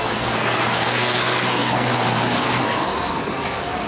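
A motor vehicle passing close by in city street traffic: a steady low engine hum and tyre noise swell to a peak about one and a half seconds in and fade away by about three seconds.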